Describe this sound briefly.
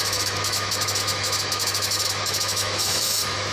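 Flying laser marker engraving text onto a moving PVC pipe: a dense crackling hiss over a steady machine hum.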